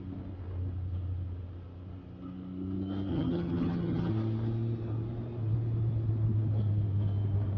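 Triumph Sprint ST 955i's three-cylinder engine on the road: the note drops as the throttle closes at the start, then from about two and a half seconds in it climbs steadily in pitch as the bike accelerates, getting louder about five and a half seconds in.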